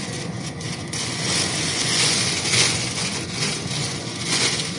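Crinkling, rustling noise with many small crackles while crushed green cardamom is sprinkled into the pot of milk. The noise is loudest in the middle.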